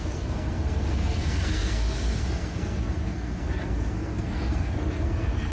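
Steady low rumble of background noise inside a car cabin, with no distinct events.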